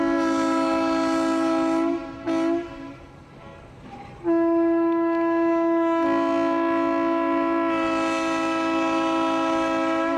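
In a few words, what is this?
trolley horn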